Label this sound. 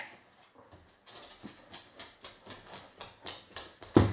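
dog claws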